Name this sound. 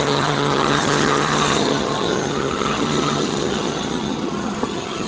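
race car engines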